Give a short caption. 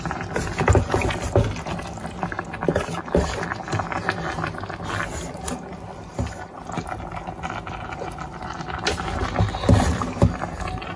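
Wooden spatula stirring chunks of chicken, potato and carrot in a pot of simmering broth: irregular knocks and scrapes against the pot, with the wet slosh of the stew.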